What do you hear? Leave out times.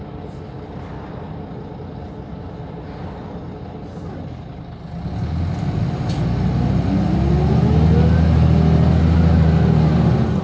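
Van Hool AG300 bus heard from inside.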